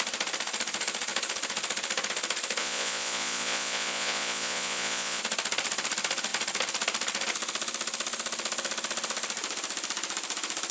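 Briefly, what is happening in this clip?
Breaker/hammer attachment of a 1/16-scale Double E RC excavator hammering its metal striker rapidly into a chunk of clay.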